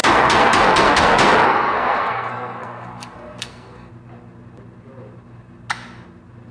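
Raven .25 Auto pocket pistol fired about six times in rapid succession, each shot ringing on in the echo of an indoor range. This is followed by a few small metallic clicks as the pistol is handled.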